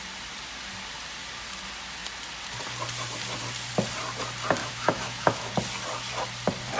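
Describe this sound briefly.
Eggs scrambling and sizzling in a frying pan, a metal spoon scraping and stirring them in quick strokes.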